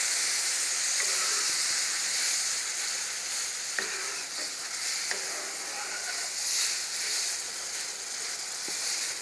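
Water poured into a hot browned flour-and-shortening roux in a cast-iron skillet, sizzling and hissing steadily. A few short clicks come from the metal spoon stirring against the skillet.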